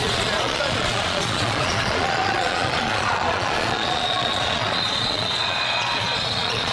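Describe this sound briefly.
Live sound of a basketball game in a large gym: a basketball bouncing on the hardwood as it is dribbled, over indistinct voices of players and spectators.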